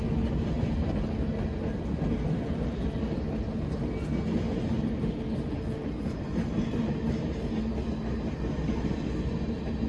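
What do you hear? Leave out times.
Freight train of tank cars and hopper cars rolling steadily past, with a continuous low rumble and the fast clicking of steel wheels over the rail joints.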